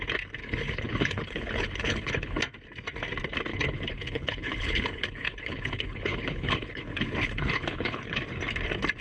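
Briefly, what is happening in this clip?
A boat engine idling under a steady clatter of crab shells and claws knocking and scraping against the wire of a crab pot as the crabs are pulled out by hand.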